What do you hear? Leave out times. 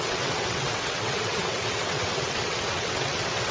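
Mountain stream rushing over granite cascades, a steady hiss of white water.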